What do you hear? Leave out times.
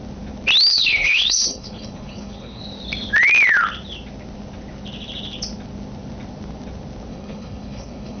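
African grey parrot whistling a string of phrases with pauses between: quick swooping whistles that rise and fall, and two longer warbling whistles that slide steadily downward in pitch. The whistles are its own inventions after hearing birds outside.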